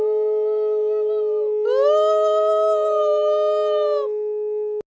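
Conch shells (shankha) blown in long held notes, two at once at different pitches; each blast swoops up at its start and sags at its end. The sound cuts off suddenly about four and a half seconds in, and talking follows.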